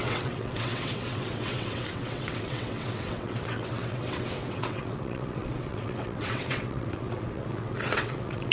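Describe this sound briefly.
Close-miked chewing and mouth sounds of someone eating a jibarito (fried-plantain sandwich), in short scattered bursts over a steady low hum.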